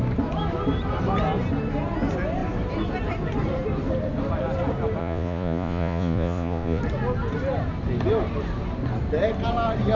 sao Paulo, Rua Gen. Cameira, shops and street vendors